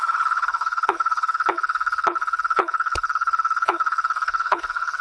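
Frogs calling at night: one holds a continuous fast trill, and short sharp calls sound over it about twice a second, each dropping quickly in pitch.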